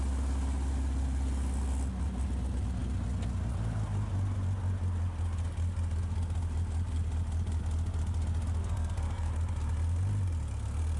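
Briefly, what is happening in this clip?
1951 Morgan Plus 4's engine running while the car is driven, its note climbing and falling back several times as the car accelerates and eases off.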